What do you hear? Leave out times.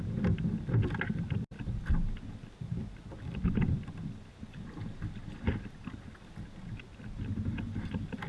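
Irregular thumps, knocks and bumps on a Hobie Lynx fishing kayak's plastic hull and rigging as someone climbs aboard and shoves off in shallow water.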